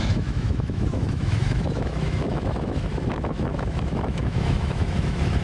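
Motorbike engine running while riding, with wind buffeting the microphone.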